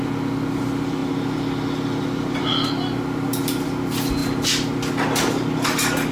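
Steady low motor hum of a running kitchen appliance, with a few light kitchen clatters about four and a half seconds in and near the end.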